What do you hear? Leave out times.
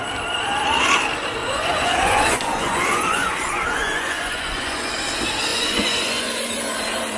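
Electric motor and gears of a scale RC crawler whining, the pitch rising and falling with the throttle, over a steady hiss of the tyres working through water and stones.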